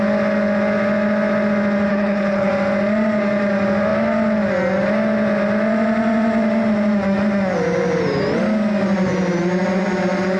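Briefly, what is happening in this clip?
Small FPV quadcopter's (GEPRC Smart 35) motors and propellers whining, heard through the onboard camera, the pitch wavering up and down with the throttle.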